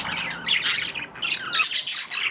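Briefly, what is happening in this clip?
Budgerigar chattering and warbling: a dense, continuous stream of chirps, squawks and trills.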